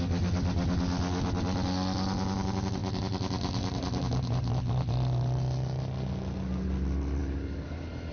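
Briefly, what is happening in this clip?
Loud modified car engines running and revving as cars drive off one after another.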